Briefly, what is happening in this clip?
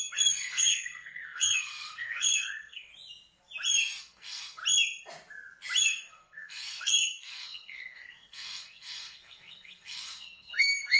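Black-capped lory calling: a long string of short, loud squawks and whistled notes.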